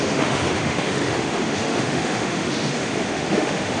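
Sea waves washing over and between shoreline rocks in shallow water, a steady surf noise.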